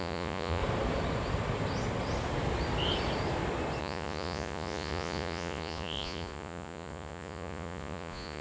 Birds singing, Traffic Sound
Zoom H2n MS +XY